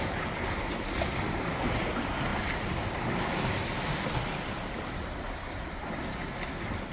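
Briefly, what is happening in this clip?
Ocean waves washing against the rocks of a seawall, with wind buffeting the microphone; the noise swells and eases.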